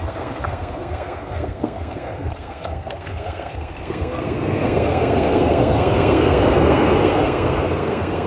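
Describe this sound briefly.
Gentle surf washing onto a sandy beach: a steady wash of small waves.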